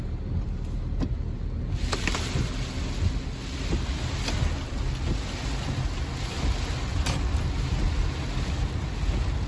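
Car cabin noise while driving on a rain-soaked road: a steady low rumble of the car and wet road, with wind and rain noise and a few faint clicks.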